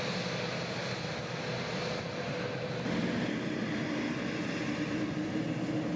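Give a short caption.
Boeing 787-8 Dreamliner's jet engines running at low taxi power as the airliner taxis: a steady rumble and hum with a steady whine.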